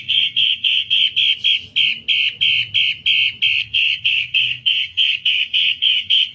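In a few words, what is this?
songbird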